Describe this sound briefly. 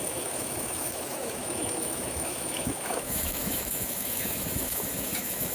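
Slices of meat sizzling in oil on a hot flat stone over a wood fire, a steady frying hiss.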